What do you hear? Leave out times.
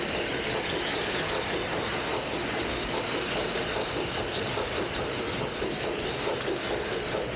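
Wheels of a model train car rolling along the track, heard close up from the camera car itself: a steady rolling rumble.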